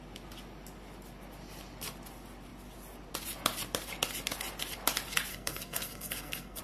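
A deck of tarot cards being shuffled by hand. There are a few faint clicks at first, then, about three seconds in, a quick run of crisp card flicks and clicks that lasts about three seconds before it thins out.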